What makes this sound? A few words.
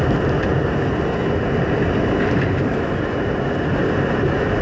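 subway train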